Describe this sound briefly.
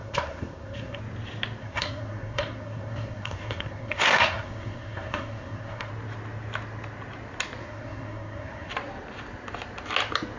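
Scattered small clicks and taps of a screwdriver and hard plastic parts as the outer plastic guards are unscrewed and pulled off a Dyson vacuum's turbine floor head.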